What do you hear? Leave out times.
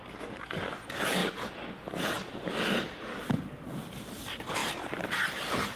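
Hockey goalie's skate blades scraping and carving the ice in repeated bursts.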